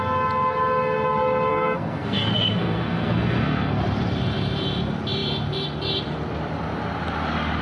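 A vehicle horn blares steadily for about two seconds. Motorcycles and road traffic then run past close by, with a few short, higher beeps in between.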